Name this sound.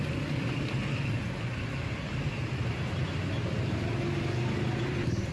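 traffic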